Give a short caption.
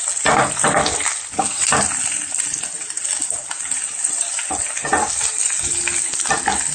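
Sliced onion sizzling in hot oil in a pan, frying until it turns red, while a wooden spatula stirs it with repeated scrapes and knocks against the pan.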